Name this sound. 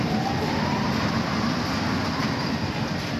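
carnival midway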